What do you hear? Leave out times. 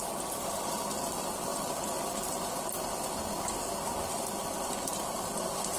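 Spoonfuls of tomato-onion vada batter deep-frying in hot coconut oil in a pan: a steady bubbling sizzle.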